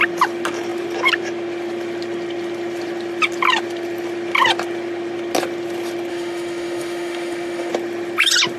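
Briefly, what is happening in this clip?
Short squeaks, scrapes and clicks of a knife and fork working against a cutting board as cooked chicken is cut.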